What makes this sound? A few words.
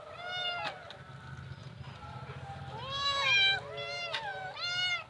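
kitten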